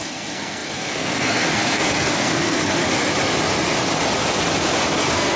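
Water of a small waterfall pouring over rocks, a steady rushing noise that grows louder about a second in and then holds level.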